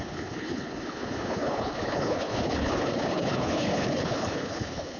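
Ocean surf on a sandy beach: a wave breaking and rushing up the shore. The sound swells to a peak about three and a half seconds in, then fades as the water washes back.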